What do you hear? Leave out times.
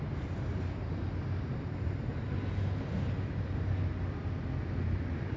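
Steady low rumble of outdoor background noise, with no clear cat calls.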